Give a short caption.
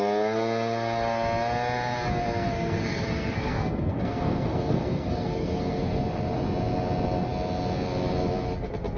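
Motorcycle engine running under way, heard from the rider's helmet with a steady rush of noise.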